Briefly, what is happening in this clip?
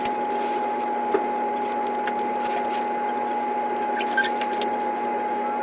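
A steady high electrical hum with a lower hum beneath it, over which come scattered faint clicks and rustles as EKG electrodes and lead wires are attached.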